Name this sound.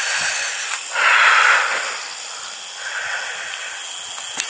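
breathing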